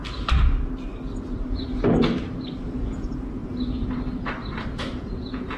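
Two knocks about a second and a half apart from handling something in a tractor cab, the second heavier with a short ring, then a few light clicks over a low steady hum.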